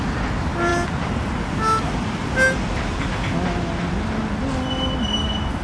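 Steady city traffic noise with three short high toots about a second apart, then a man's voice softly humming a few low, wavering notes.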